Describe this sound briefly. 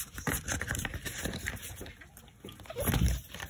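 Paper and cardboard packaging being handled: irregular rustles, scrapes and soft knocks as the inner paper sleeve is lifted and the accessory tray with the charger and cable is opened.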